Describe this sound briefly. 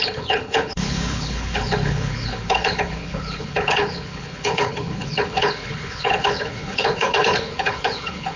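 Chickens clucking repeatedly in the background.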